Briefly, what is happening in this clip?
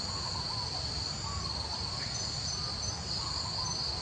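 Insects trilling in a steady high-pitched drone, with short runs of faster pulsing higher up, over a low rumble.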